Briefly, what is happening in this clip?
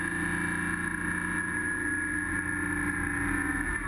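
Spec Boxster race car's flat-six engine heard from inside the cockpit, under load at racing speed, its pitch rising and falling through gear changes and corners.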